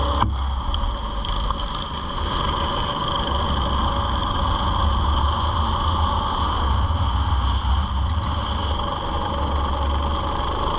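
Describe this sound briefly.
Go-kart engine heard from on board while racing, running continuously and rising and falling in pitch with the throttle through the corners.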